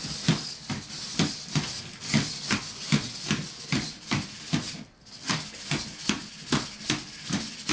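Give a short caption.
Hexapod robot's hobby servos whirring while its legs and feet rattle and tap rapidly on a hardwood floor as it walks.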